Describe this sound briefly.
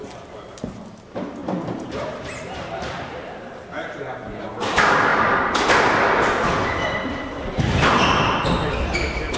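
Squash rally: the ball struck by rackets and hitting the court walls in a run of sharp thuds and smacks, echoing in a large hall, with people talking throughout.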